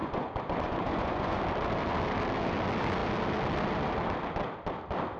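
A string of firecrackers going off in a dense, unbroken crackle, loud throughout, dying away about five seconds in.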